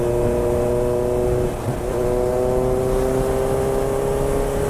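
Superbike engine running steadily under way, its pitch holding level and then rising slowly from about halfway through as it gathers speed.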